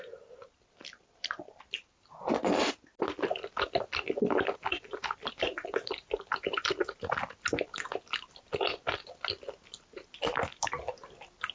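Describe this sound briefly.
Close-miked chewing and biting of spicy tteokbokki (rice cakes and fish cake in sauce).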